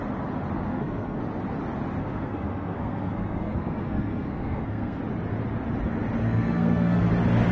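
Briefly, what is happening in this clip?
Road traffic passing: a steady wash of vehicle noise.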